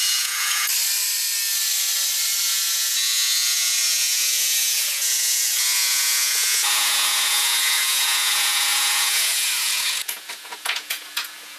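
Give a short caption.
Electric saws cutting wooden boards in a string of short clips.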